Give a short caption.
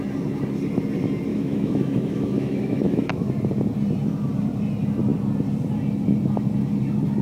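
Fendt 718 Vario tractor engine running steadily under load as it pulls a rotary rake, heard as a low drone from inside the cab.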